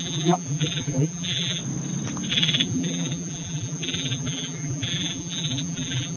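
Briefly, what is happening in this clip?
Insects calling in the grass.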